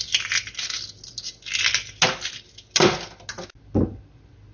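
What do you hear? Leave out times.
Rice being washed by hand in a pot in a kitchen sink: water sloshing as the grains are stirred.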